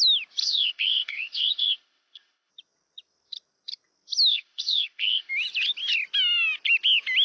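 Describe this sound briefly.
Yellow-eyed babbler singing.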